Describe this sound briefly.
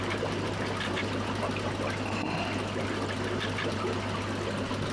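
Aquarium water trickling steadily over a low, even hum.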